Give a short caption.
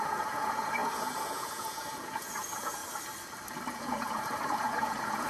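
Underwater scuba ambience.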